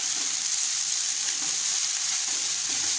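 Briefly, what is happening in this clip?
Chopped gandana (Afghan leek) and coriander hitting hot oil and fried onions in a nonstick pot: a steady sizzle that swells as the greens go in.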